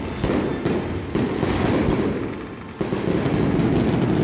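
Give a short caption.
Aerial fireworks shells bursting in rapid succession.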